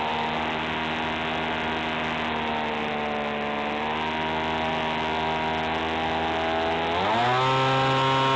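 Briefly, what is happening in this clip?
Radio-controlled model plane's motor and propeller, heard from a camera on board in flight. The motor runs steadily with a slight dip in pitch.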